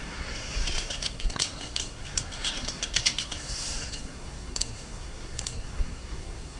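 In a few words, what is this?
computer keyboard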